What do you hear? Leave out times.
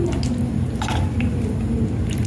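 Spoon stirring thick, wet semolina batter in a stainless steel bowl: soft squelching, with a few sharp clicks.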